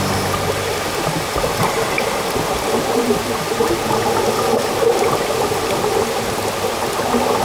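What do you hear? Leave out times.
Underwater recording of scuba divers' exhaled regulator bubbles.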